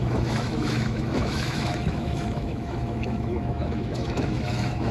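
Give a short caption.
Boat engine running steadily at a constant pitch, with water washing along the hull and wind buffeting the microphone.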